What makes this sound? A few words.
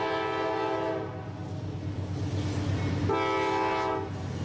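train horn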